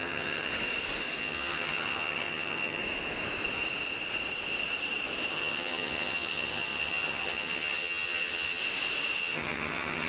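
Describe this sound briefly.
Military jet engines at taxi power: an F-16's engine runs with a steady high whine over a rushing roar.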